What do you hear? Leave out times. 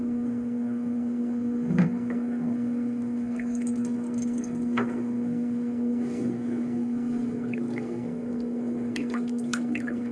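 Small splashes and drips of shallow bath water as two hedgehogs paddle and walk in a tub, with scattered light clicks. A steady hum runs underneath.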